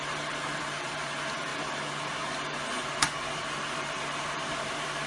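Heat gun blowing steadily with a constant low hum. A single sharp click about three seconds in.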